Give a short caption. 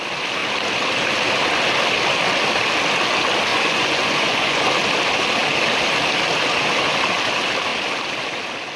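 Mountain stream rushing and splashing over rocks, a steady rushing noise heard in three takes split by brief cuts to silence.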